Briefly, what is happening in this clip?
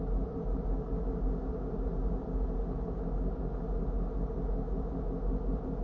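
Steady low rumble of an idling engine, even and unchanging throughout, with no wheel or rail noise.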